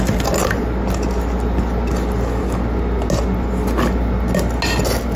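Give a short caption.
Metal tongs clinking against a stainless steel mixing bowl while turning sauced fried chicken cutlets.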